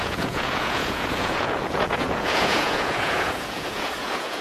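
Wind rushing over the camera microphone on a downhill ski run, mixed with the hiss of skis on the snow; it swells about two and a half seconds in, then dies down near the end as the run slows to a stop.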